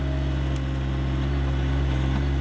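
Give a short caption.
John Deere 1025R compact tractor's three-cylinder diesel engine running steadily, with a few sharp clicks along the way.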